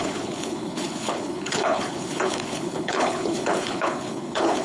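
A wooden spoon stirring leafy kale in a stainless steel cooking pot, with several sharp knocks of the spoon against the pot and rustling of the leaves, over a steady low hiss.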